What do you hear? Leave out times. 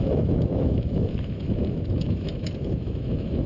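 Downhill mountain bike running fast down a dry dirt trail: a steady rush of wind on the rider's camera microphone, with faint ticks and rattles from the bike and gravel.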